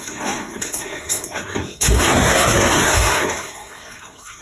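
Dog jumping into a water-filled bathtub: a loud splash about two seconds in, then water sloshing that dies away.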